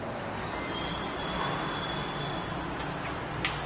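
Steady rumbling background noise with hiss, a faint high whistle in the middle, and a brief high hiss and a click near the end.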